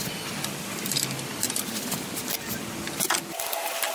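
Metal hand tools clinking and clicking as a ratchet and wrench work the alternator's mounting bolts loose: scattered sharp metallic clicks and knocks, the loudest about three seconds in.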